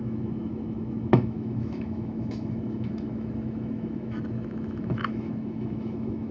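Stiff trading cards handled in the hands: one sharp tap nearly one and a half seconds in and a few faint clicks and rustles as the stack is squared, over a steady low hum.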